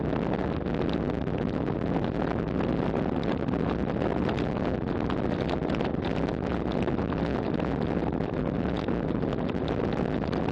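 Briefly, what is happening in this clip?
Bicycle rattling and juddering continuously over rough cobblestones at about 30 km/h, a dense steady clatter heard through a camera mounted on the bike.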